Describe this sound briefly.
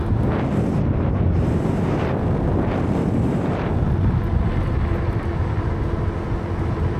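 Road vehicle noise.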